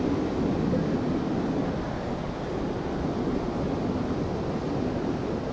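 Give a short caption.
Surf washing onto a sandy beach.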